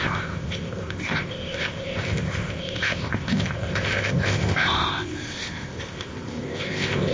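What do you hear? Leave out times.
A hand digging in mud among dry grass and stems: irregular scraping and crackling, with a few sharper snaps.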